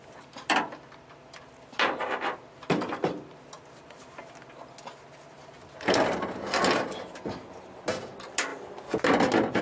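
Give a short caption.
Irregular metallic clicks and clinks of hand tools, in short clusters, as the starter's mounting bolts are snugged down on a 4A032 engine to hold the pinion's mesh with the flywheel ring gear.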